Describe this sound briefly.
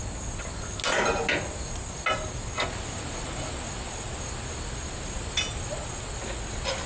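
Metal tongs and hanging wire clinking and tapping against a cast-iron Dutch oven and grill grate.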